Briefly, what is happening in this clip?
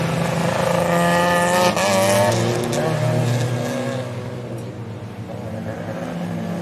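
Race car engines revving hard, their pitch rising and falling several times as they accelerate and lift off.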